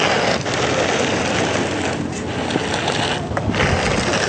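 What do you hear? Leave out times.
Tonka Steel toy bulldozer pushed by hand through sand: its tracks rattle and the blade scrapes through the sand, in several pushes with brief pauses.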